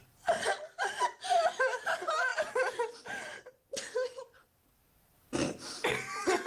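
A woman laughing hard in bouts, her voice wavering in pitch. It breaks off about four seconds in, then she laughs again.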